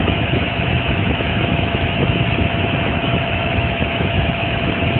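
Steady hum and hiss, with a faint steady tone and scattered small clicks.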